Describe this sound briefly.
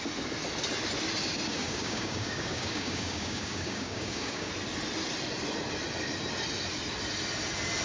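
Double-stack container freight train rolling past: a steady rumble and clickety-clack of the cars' wheels on the rails.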